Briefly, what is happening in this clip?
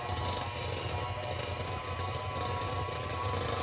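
Electric cake mixer running steadily with its beaters in a thick cake batter, a constant motor whine.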